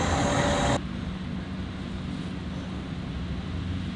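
Military Humvee's V8 diesel engine running with a steady low hum, heard from inside the cab. A broad rushing noise over it stops abruptly about a second in, leaving the engine hum alone.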